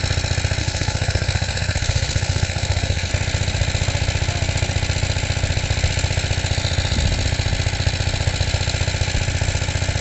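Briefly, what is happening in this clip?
A small engine running steadily at idle-like speed, with a fast even pulsing.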